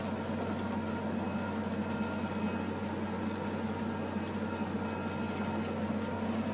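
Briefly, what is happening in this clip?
Tractor engine running steadily under load as it pulls a disc harrow through the soil: a constant drone at an unchanging pitch.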